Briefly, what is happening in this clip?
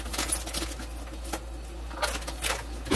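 Plastic bag of penne pasta crinkling and rustling as it is handled and opened: a run of irregular small crackles.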